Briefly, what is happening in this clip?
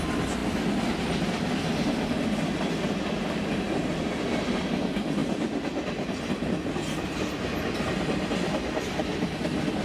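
Freight cars of a CN mixed freight train rolling past: a steady rumble of steel wheels on rail with the clickety-clack of the rail joints.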